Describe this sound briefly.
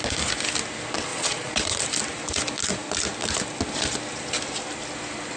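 Dried rice noodles crackling and snapping as tongs push them into a pan: irregular sharp clicks in clusters.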